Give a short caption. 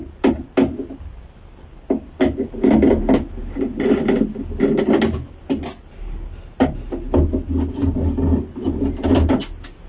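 Irregular clicks, taps and light scraping of a screwdriver, loose screws and hands working on the metal bezel frame of an LCD TV panel as it is taken apart.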